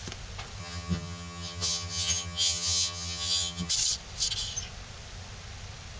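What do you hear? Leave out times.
Hands working pine pieces on a newspaper-covered table during glue-up.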